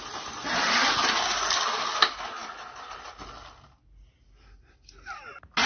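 Toy auto-rickshaw's plastic wheels rolling across a rough concrete floor: a steady rushing noise that fades and stops about three and a half seconds in, then starts again suddenly near the end.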